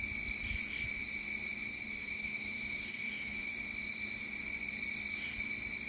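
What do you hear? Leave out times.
A steady, high-pitched trill of night insects, crickets, running without a break, with a faint low hum underneath.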